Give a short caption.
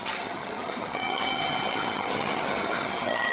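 Railway coupling gear between two freight container wagons, clanking and knocking as a worker handles it by hand. The clanks are scattered.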